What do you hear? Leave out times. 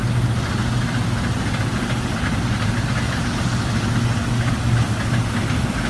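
Combine harvester running steadily while harvesting standing grain: a loud, even engine drone with a strong low hum.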